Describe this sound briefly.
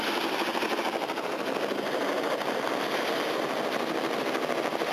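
Tandem-rotor helicopter flying overhead with a load slung on a long line: a loud, steady rotor chop.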